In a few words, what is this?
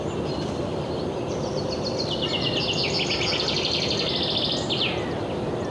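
bird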